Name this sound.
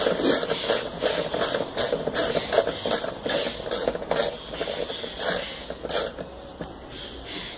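ratchet wrench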